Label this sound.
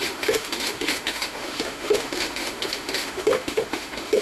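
spoon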